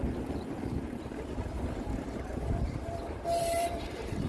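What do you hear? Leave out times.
Steady rumble of a bicycle ride on a paved bike path, tyres on the pavement and wind on the microphone.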